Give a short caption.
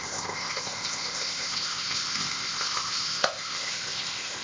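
Cubes of potato and pointed gourd frying in hot oil in a pressure cooker: a steady sizzle as they are stirred with a spatula, with a few sharp clicks of the spatula against the pot.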